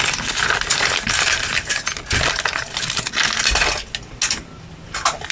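Plastic toy packaging crinkling and rustling as it is handled by hand, with a short quiet pause and then a few light clicks near the end.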